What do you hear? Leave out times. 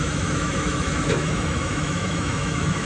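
Four-head 1325 CNC wood router running under test: a steady, unbroken machine noise with a faint constant hum.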